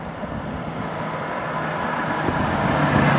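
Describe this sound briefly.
Diesel freight truck driving past.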